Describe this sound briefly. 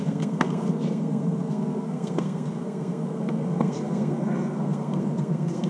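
Tennis rally.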